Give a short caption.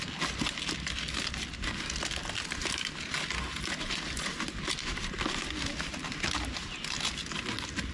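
Fresh green leaves rustling and crinkling as they are folded and pressed into a clay cooking pot by hand, in a dense run of small irregular crackles and taps.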